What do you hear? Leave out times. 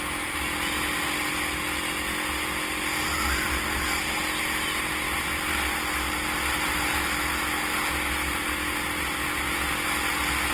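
Motorcycle engine running at a steady cruise, with loud wind rush and buffeting on the microphone.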